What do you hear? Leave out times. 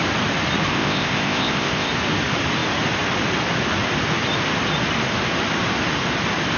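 Steady rushing noise of a flowing river, even and unbroken.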